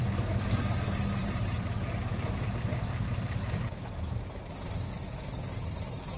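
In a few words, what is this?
diesel engine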